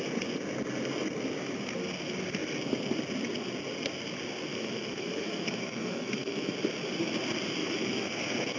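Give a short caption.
H0-scale model train running along its track, heard up close from on board: a steady rolling rumble of the wheels and drive, with a few short clicks along the way.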